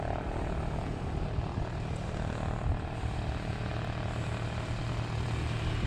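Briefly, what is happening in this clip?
Piper Seminole's twin piston engines and propellers running, a steady low drone.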